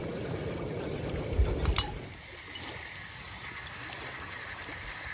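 Small gas camp burner running under a stainless pot, with a low rumble and a knock about one and a half seconds in. After that it turns quieter, with a faint steady hiss: the raw pork slices in the pot are not yet sizzling.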